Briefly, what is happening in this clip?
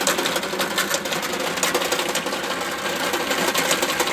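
Bench drill press running, its bit cutting through a carbon-fibre model-glider wing to bore the core hole for a screw thread. Steady motor hum with a fast, even rattle from the cutting.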